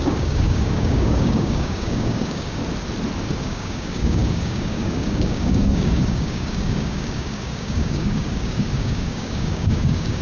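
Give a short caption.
Steady rain with rolling thunder.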